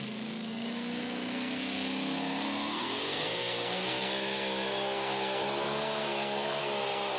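Super modified two-wheel-drive pulling truck's engine building revs at the start of a pull. The pitch climbs slowly, jumps sharply about three seconds in, then holds high and wavers slightly as the truck takes off with the sled.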